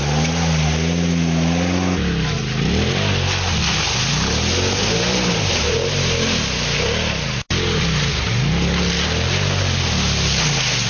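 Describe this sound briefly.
Off-road vehicle engines revving hard, the pitch climbing and dropping again and again as the vehicles power through deep mud and water, with a steady rush of splashing.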